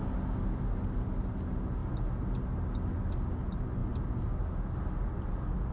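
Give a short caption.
Car driving at motorway speed on the autobahn: a steady rumble of tyres and engine, with a couple of gentle swells in the road hiss.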